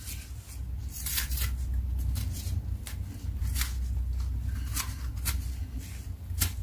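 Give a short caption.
A knife peeling the thick green skin off a matoke (green cooking banana), with irregular short scrapes and tearing snaps of peel coming away. A low steady hum runs underneath.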